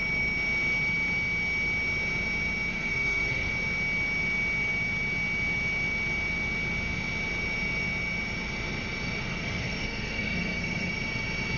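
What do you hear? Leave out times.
Helicopter running in steady flight, heard from aboard: a constant high whine over a low rumble, unchanging throughout.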